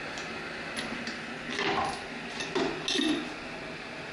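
Brass rifle cartridge cases dropping out of a homemade rotary case-annealing machine into a plastic tub, clinking against the cases already in it. A few light ticks come first, then several metallic clinks, the loudest a double clink about three seconds in, over a steady hiss.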